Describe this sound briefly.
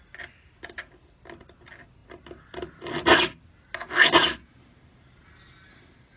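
A small file rasping across the steel teeth of an antique Thomas Sorby dovetail saw held in a sharpening jig: a few light scrapes.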